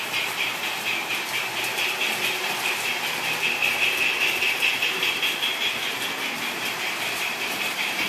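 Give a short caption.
O-scale model trains running around the layout.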